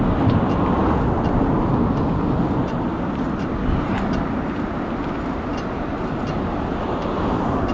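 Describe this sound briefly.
Steady noise of a bicycle ride beside a road: wind rushing on the microphone and tyres on asphalt, with passing car traffic and light clicks and rattles scattered throughout.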